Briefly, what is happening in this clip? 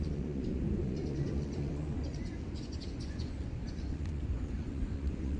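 Outdoor ambience.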